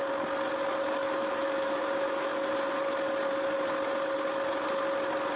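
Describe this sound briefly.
Milling machine running with a steady whine as a countersink spins in a cross hole, breaking its edge.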